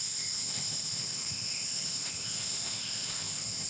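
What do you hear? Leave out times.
A steady, high-pitched chorus of forest insects droning at two even pitches without a break, over a low background hum, with a few faint short chirps.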